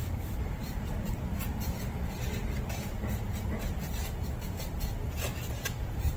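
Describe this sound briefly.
A paintbrush mixing and scrubbing paint on a plastic paint tray: faint, scattered rubbing and scratching, over a low steady hum.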